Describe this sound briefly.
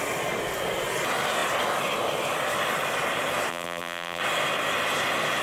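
Handheld LPG torch burning with a loud, steady rushing noise as it heats a Zhangqiu iron wok before the wok is oiled.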